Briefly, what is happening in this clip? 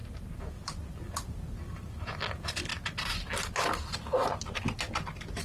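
Pages of a paper instruction booklet being turned.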